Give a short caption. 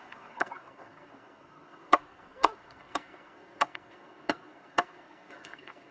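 Chopping.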